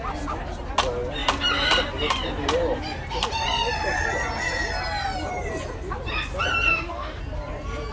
Poultry Tent at Devon County Show
Exeter, Devon, UK